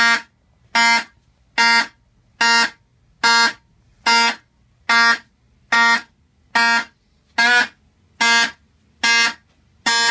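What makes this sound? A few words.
fire alarm horn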